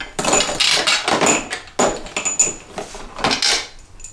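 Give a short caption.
Steel bolts clinking and rattling in irregular bursts as they are handled and dropped into their holes in a Honda K-series transmission's aluminium case.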